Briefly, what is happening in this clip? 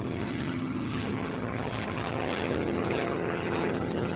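Hawker Fury biplane's supercharged Rolls-Royce Kestrel V-12 engine and propeller running in flight overhead, the engine note sliding down and back up in pitch as the aircraft manoeuvres.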